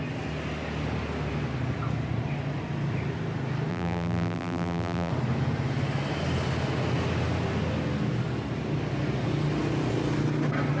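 A motor running steadily with a low hum, with one short knock near the end.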